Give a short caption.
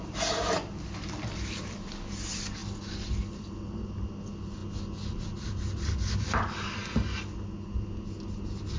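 Chef's knife sawing through a tomato on a bamboo cutting board, with short scraping strokes and a few sharp knocks of the knife and items against the wooden board.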